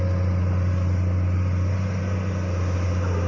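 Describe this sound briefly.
Komatsu PC200 long-reach excavator's diesel engine running with a steady low drone while it works its arm into the trees.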